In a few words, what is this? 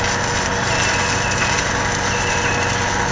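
welding arc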